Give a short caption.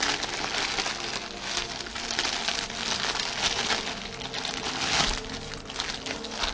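Plastic packaging crinkling and rustling as a white plastic mailer is handled and torn open and a plush toy in a clear plastic bag is pulled out.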